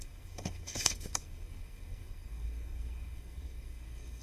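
Paper cards and a cardboard box being handled: a few short rustles and taps about a second in, over a low steady hum.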